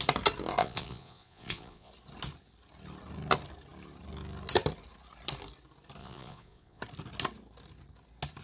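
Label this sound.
spinning top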